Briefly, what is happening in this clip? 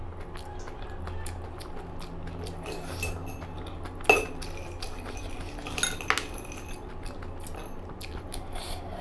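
A few sharp, isolated clicks and clinks of glass dishes on a wooden table.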